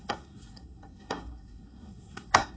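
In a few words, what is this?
plastic container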